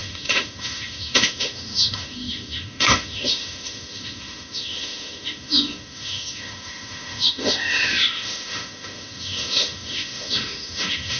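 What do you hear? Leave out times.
Irregular swishes and scrapes of a hand tool cutting through tall grass and weeds.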